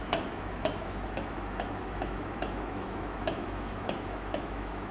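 Stylus tapping and rubbing on an interactive display's screen while small circles are drawn: a dozen or so short sharp ticks, about two a second.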